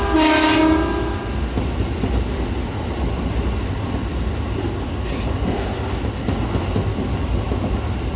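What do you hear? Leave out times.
E231-series electric train running along the track, heard from the driver's cab as a steady rumble of wheels on rail.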